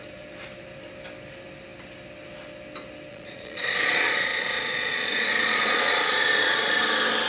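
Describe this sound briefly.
Wood lathe running with a faint steady hum while a hand-held turning tool cuts into the spinning wooden workpiece in several bouts of rasping scraping.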